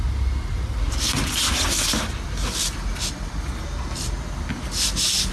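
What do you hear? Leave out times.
Cat playing with a cloth mat on a tile floor: scattered scratchy rustles of claws and fur on the fabric.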